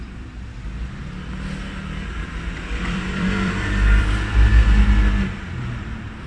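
A motor vehicle passing by, growing louder to a peak about three and a half to four and a half seconds in and then falling away quickly.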